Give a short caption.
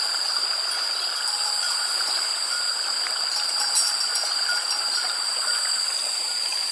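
Bells clinking faintly and irregularly over a steady high-pitched drone and a soft hiss, with a few sharp clicks.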